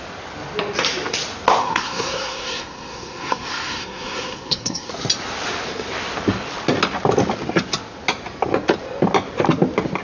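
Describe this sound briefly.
Rustling, scraping and a rapid run of plastic clicks and knocks as a hand works a stuck cabin air filter out of its plastic housing behind the glovebox. The filter is jammed by sand and dirt.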